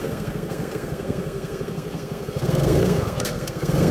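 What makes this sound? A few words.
vehicle engine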